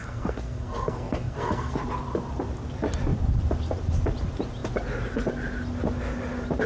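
Footsteps climbing concrete stairs, heard as many light, irregular taps and clicks.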